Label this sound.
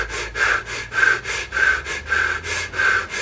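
breathing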